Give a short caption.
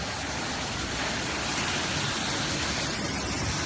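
Packaging-line machinery running steadily: a horizontal labeling machine and roller conveyor beside a heat-shrink tunnel make a continuous hissing, whirring noise, with a faint high whine through much of it.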